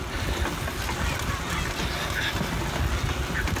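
Wind rumbling steadily on the microphone of a handheld camera during a tricycle ride, with a few faint clicks and rattles.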